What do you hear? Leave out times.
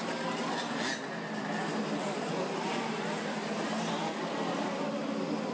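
Many large-scale RC cars' small two-stroke petrol engines running together as a continuous loud drone, with voices mixed in.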